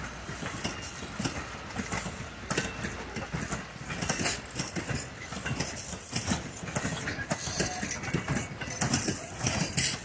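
A steady run of irregular short knocks and clicks, with no steady tone under them.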